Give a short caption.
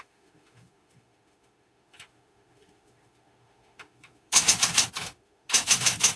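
1960s Smith-Corona Coronet electric typewriter being typed on in rapid bursts of sharp key strikes, with pauses between runs.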